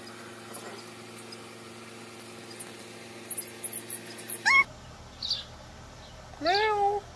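A small black kitten meowing: a short, high rising mew about four and a half seconds in, then a longer meow that rises and holds about six and a half seconds in.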